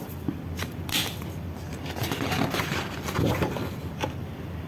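Felt-tip marker scratching softly across thick colouring-book paper in short, slow strokes, with one sharp click about half a second in.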